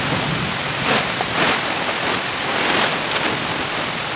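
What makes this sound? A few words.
rain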